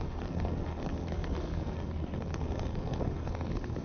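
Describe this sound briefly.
Wind rushing over the microphone on a moving Honda Revo FI motorcycle, with the low drone of its single-cylinder engine underneath. A few louder gusts of buffeting stand out along the way.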